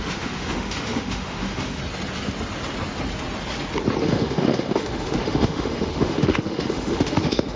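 Hailstones pelting down in a dense, rapid clatter of many small impacts. About three and a half seconds in, the clatter grows louder and heavier.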